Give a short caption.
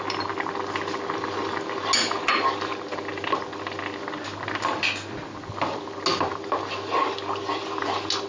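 A cooking spoon stirring a cream sauce in a frying pan, with the soft bubbling of the simmering sauce underneath.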